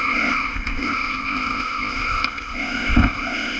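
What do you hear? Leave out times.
Dirt bike engine revving up and down as it rides an off-road trail, pitch rising and falling many times with the throttle, over a low rumble of wind on the microphone.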